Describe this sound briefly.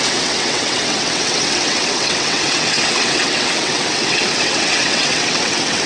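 Steady outdoor rushing noise, like flowing water.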